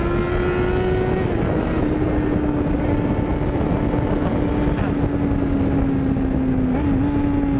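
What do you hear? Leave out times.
Yamaha 600 cc inline-four motorcycle engine pulling hard at high revs, heard from on board the bike. The pitch sags and climbs as the throttle is rolled off and back on through the curves.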